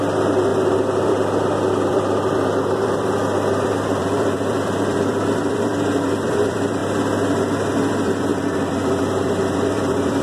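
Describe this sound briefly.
Farm tractor engine running steadily as the tractor drives along, heard from inside its cab.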